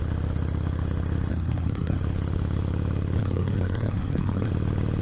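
Motorcycle engine running steadily at road speed, a low even drone, heard through a microphone in the rider's helmet cheek pad, with wind noise in the helmet.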